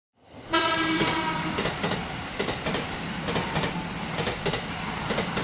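Shinkansen bullet train passing: a short horn blast about half a second in, then steady rushing noise with rhythmic clacks of wheels over rail joints.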